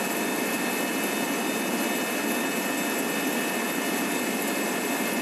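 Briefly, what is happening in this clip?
Steady in-flight cabin noise of a helicopter, heard from inside the cabin: a constant engine and airflow rush with a high, even turbine whine over it.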